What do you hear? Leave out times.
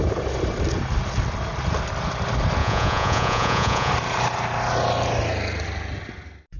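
Polaris Ranger XP 1000 Northstar side-by-side driving across a grass field toward the camera, its engine running and growing louder as it comes closer.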